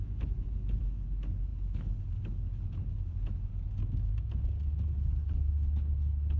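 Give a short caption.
Steady low rumble of a car driving on a wet, slushy road, heard from inside the cabin, with scattered irregular ticks of rain drops striking the car.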